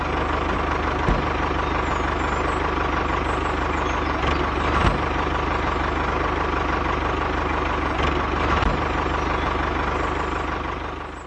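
Tractor engine running steadily at an even pace, fading in at the start and fading out near the end.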